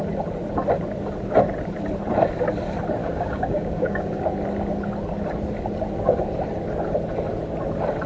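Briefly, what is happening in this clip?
Water lapping and slapping against the hull of a bass boat, with many small irregular splashes and a low steady hum underneath.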